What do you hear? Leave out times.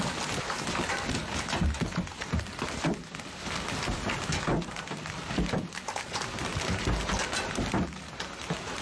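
Heavy hailstorm: hailstones clattering down thick and fast, a dense run of sharp hard impacts over a steady rush of rain.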